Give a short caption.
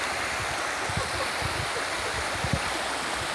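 Shallow rocky stream rushing steadily over stones, with a few faint low thumps.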